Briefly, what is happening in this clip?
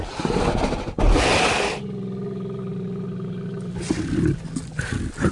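Black bear growling and roaring in a string of loud bouts of varying length, with short pauses between them.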